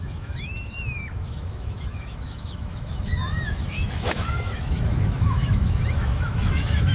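A four iron striking a golf ball off the fairway: one sharp crack about four and a half seconds in. Steady wind noise on the microphone runs underneath.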